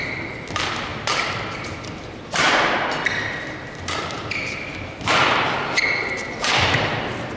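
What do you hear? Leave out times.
A long badminton rally.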